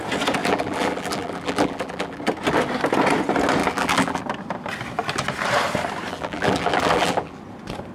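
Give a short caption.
Clear plastic packaging crinkling and crackling as it is handled.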